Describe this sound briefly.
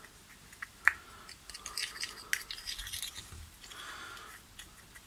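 A thin rod stirring and scraping plastic sanding dust and CA glue around a small plastic shot glass, mixing them into a filler paste, heard as faint scattered scratches and ticks.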